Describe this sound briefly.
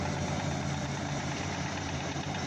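Komatsu D85E-SS crawler bulldozer's diesel engine running steadily as the dozer pushes rock.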